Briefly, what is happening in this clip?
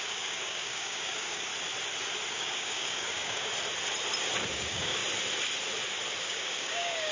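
Waterfall pouring steadily into a canyon plunge pool, a loud, even rush of water.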